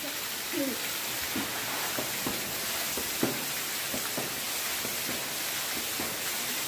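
Heavy rain hissing steadily, with short splashes at irregular intervals as a floor wiper sweeps and flicks standing water across a flooded concrete floor.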